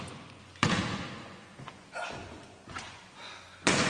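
A basketball thudding on a hardwood gym floor: a few loud hits, about three seconds apart, each ringing out in the big hall, with fainter bounces in between.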